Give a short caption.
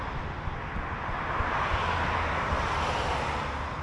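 Motorway traffic heard through trees: a steady hiss of tyres that swells and fades as vehicles pass, over a low rumble.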